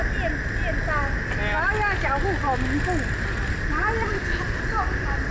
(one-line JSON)
{"title": "北投區關渡里, Taipei City - Environmental sounds", "date": "2014-03-18 20:10:00", "description": "Frogs sound, Traffic Sound, Environmental Noise, Bicycle Sound, Pedestrians walking and running through people\nBinaural recordings\nSony PCM D100+ Soundman OKM II SoundMap20140318-6)", "latitude": "25.12", "longitude": "121.46", "timezone": "Asia/Taipei"}